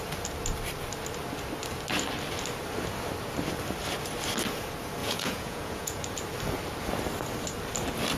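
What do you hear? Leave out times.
Scattered light clicks and rustles from a cat batting at and biting a wand toy's lure.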